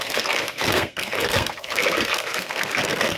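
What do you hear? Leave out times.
Clear plastic packaging bag crinkling as hands handle it and pull it open.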